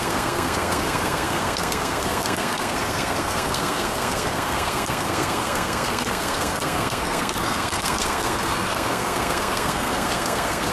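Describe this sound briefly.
Steady rain: an even hiss with many scattered sharp drop ticks.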